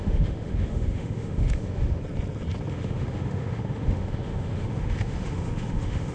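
Boat engine running steadily, with a low rumble and a few light clicks over it.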